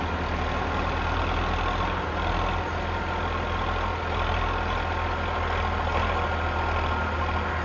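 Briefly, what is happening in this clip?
Farm tractor's engine running under load as it works a dry field.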